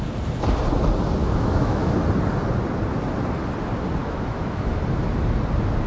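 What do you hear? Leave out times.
Heavy storm surf crashing and wind rushing over the microphone.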